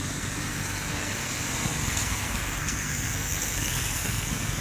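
Steady outdoor background noise: a low rumble with a steady high hiss, growing slightly louder after about two seconds, with no distinct calls or knocks.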